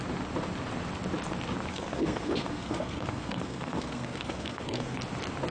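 Irregular soft wet clicks and smacks of a ten-month-old Russian Blue cat suckling at an adult cat's belly.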